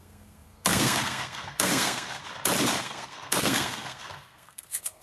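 Four gunshots from a long gun, a little under a second apart, each sharp crack trailing off in a short echo.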